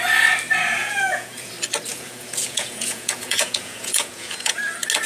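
A rooster crows during the first second and a half, a pitched call that slides downward, with a shorter call near the end. Throughout, sharp metallic clicks and taps come from an L-shaped hex key turning in the clamp bolt of the motorcycle's front brake master cylinder.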